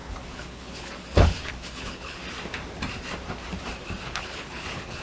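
Wooden rolling pin working firm, refrigerator-chilled butter pie-crust dough on a floured pastry cloth: faint rubbing and light knocks, with one louder thump about one and a half seconds in.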